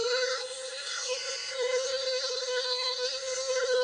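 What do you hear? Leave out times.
Dremel rotary tool running with a steady high whine, its pitch wavering slightly as the bit grinds a control-horn slot into the composite skin of a hollow molded aileron.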